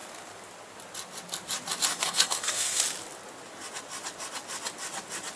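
A handsaw cutting through a tree branch in quick back-and-forth strokes, in two runs with a short pause about halfway through.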